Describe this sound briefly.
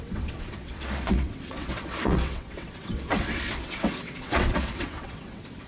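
Handling noise as sketchbooks and other items are moved about and set down.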